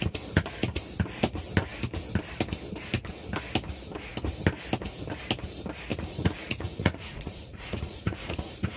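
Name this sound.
air pump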